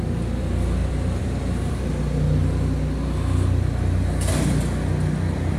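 Steady low machine hum. A short hiss comes about four and a half seconds in.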